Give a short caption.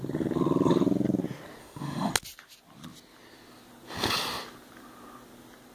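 Dog growling during play over a ball toy.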